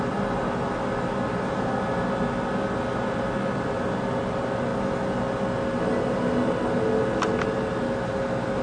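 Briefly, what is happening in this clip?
Desktop PC's cooling fans running during boot, a steady whirring hum with a few faint steady tones.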